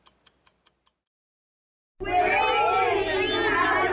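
Six faint clockwork ticks in quick succession, about five a second. From about two seconds in, a group of children's voices, loud and overlapping.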